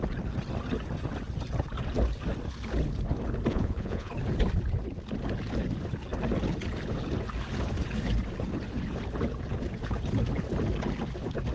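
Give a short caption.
Steady wind rumble on the microphone, with sea water splashing and churning against the hull and outrigger floats of a small outrigger boat.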